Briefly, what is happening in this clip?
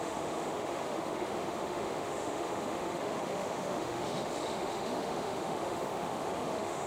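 Steady rushing of a shallow river flowing over stones, with faint short high chirps now and then.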